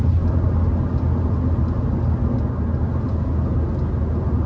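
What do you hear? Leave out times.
Cabin noise of a Hyundai HB20 1.6 automatic driving at road speed: a steady engine and road drone with tyre noise.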